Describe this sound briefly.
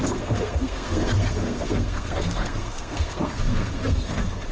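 Choppy water slapping against a small boat's hull, with wind noise and occasional sharp knocks as the boat rocks.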